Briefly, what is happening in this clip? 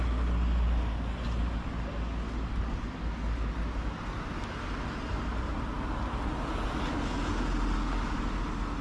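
Street traffic: cars passing one after another.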